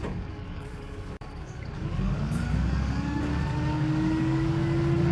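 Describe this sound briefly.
Diesel engine and drivetrain of a VDL SB200 Wright Commander single-deck bus heard from inside the saloon. The engine note falls as the bus slows.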